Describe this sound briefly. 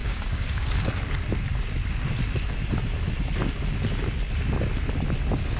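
Wind buffeting the microphone of a camera on a moving mountain bike, over a steady low rumble of tyres on a dirt singletrack, with small knocks and rattles from the trail.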